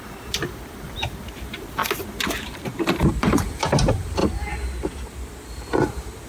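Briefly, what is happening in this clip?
Scattered clicks and knocks of handling as a portable EV charger and its cable and plug are connected to a power inverter.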